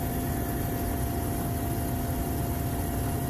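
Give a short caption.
Mi-8MTV-1 helicopter in flight, heard from on board: the loud, steady running of its twin turboshaft engines and main rotor, a dense low rumble with a few constant whining tones over it.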